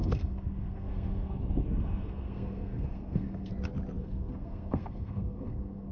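Low rumble of wind and water on a small fishing boat, with a steady low hum under it. A freshly caught croaker flaps on the deck's plastic mesh mat, making a few sharp knocks: two right at the start, then more about three and a half and four and a half seconds in.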